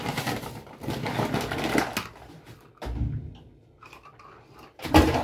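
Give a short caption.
Dry flour mixture being stirred in a bowl with a spoon and a gloved hand: irregular scrapes, taps and rustles.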